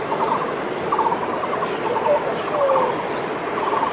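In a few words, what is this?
bird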